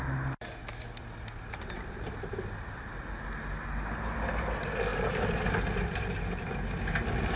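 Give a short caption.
Vehicle and street noise: a low engine hum.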